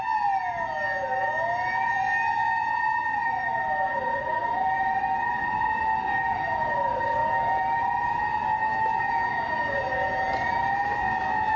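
Emergency vehicle sirens: one siren wails, dipping and rising in pitch about every three seconds, over a second siren held on two steady tones that alternate high and low.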